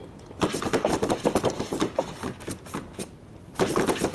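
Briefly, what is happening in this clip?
A sheet of paper crackling and scraping over a wooden floor as a hand tugs it and a cat bats at it with its paws, in three bursts of rapid crackling with lighter rustles between.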